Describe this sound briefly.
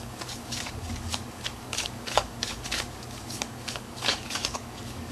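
A deck of oracle cards shuffled by hand, making a long run of quick, irregular crisp snaps and flicks as the card edges strike and slide past each other. A faint steady low hum sits underneath.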